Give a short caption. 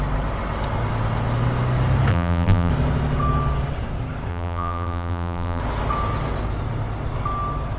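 Road train's diesel engine pulling away and accelerating through the gears, its pitch climbing and dropping back at each shift, heard from inside the cab.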